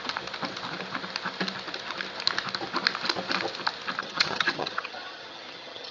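Thick glue slime being stirred in a plastic tray as activator is worked in, giving a dense run of wet, sticky clicks and squelches over a faint steady hum; the stirring stops about four and a half seconds in.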